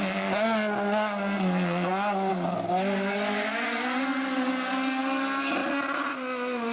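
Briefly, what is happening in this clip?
Hillclimb race car's engine at high revs, its pitch rising and falling as it accelerates and lifts through the course, with a few abrupt jumps in pitch.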